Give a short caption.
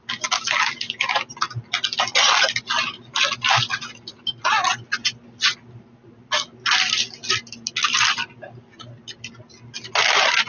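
Irregular bursts of rustling and clinking as a set of silver bangle bracelets is handled.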